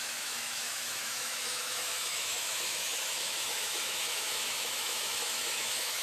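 Vacuum cleaner running steadily with an even rushing noise, its suction driving a homemade wooden air engine of PVC pipe and wood at medium speed.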